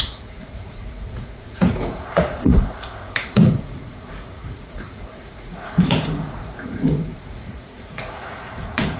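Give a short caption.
A spoon stirring thick sauce in a stainless steel pot: scattered short knocks and scrapes against the pot.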